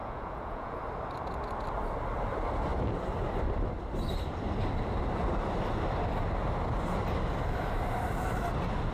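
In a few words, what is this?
passenger train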